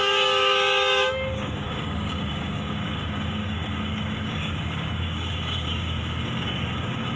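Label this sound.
bus horn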